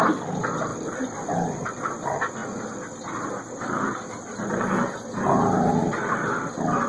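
Two dogs, a grown dog and a puppy, growling in play while tugging over a plastic frisbee. The growling runs on without a break and gets a little louder about two thirds of the way in.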